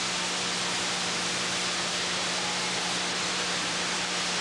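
Steady hiss with a low, even hum beneath it: the background noise of an old camcorder tape recording.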